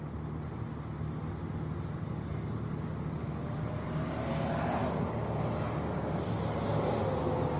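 Traffic passing on the road: a vehicle's engine and tyre noise swells about four and a half seconds in, then a van goes by near the end, each with a slightly falling pitch as it passes. A steady low motor hum runs underneath.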